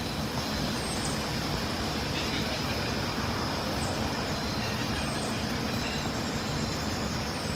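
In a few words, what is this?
outdoor ambience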